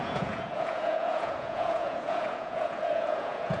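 Ice hockey arena crowd of home fans chanting together, a steady mass of voices.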